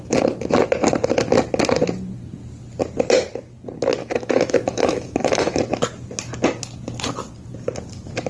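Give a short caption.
A small dog gnawing and biting at the neck of a plastic protein-shake bottle, teeth clicking and scraping on the plastic and the bottle crinkling, in irregular bouts with a few short pauses.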